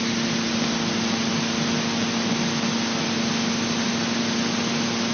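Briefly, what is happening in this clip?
Steady hiss with a low, even hum underneath: the open line of a light aircraft's cockpit intercom and radio audio between transmissions, with the engine heard only faintly through it.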